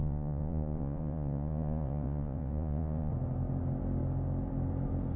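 A vehicle engine running steadily, a low even hum with no revving.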